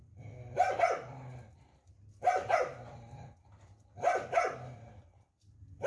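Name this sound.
dog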